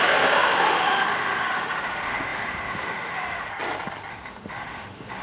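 Traxxas Slash RC short-course truck's electric motor whining as it accelerates, the pitch rising and falling with the throttle, over the rattle of its tyres on paving stones. The sound fades steadily as the trucks drive away.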